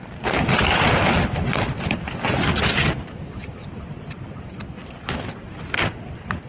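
Dry eucalyptus leaf litter and twigs crackling and rustling for a few seconds, then two short sharp clicks a little later.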